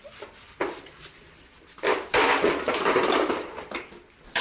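Hard plastic knocking and clattering, as of a plastic toy lightsaber being banged about: a small click about a second in, a loud clattering crash lasting about a second and a half from about two seconds in, and one sharp knock near the end.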